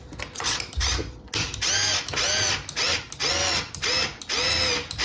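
Cordless screwdriver driving Torx screws into a dishwasher mounting bracket: a sharp click, then about five short bursts of motor whine, each rising and falling in pitch as the trigger is pulled and released.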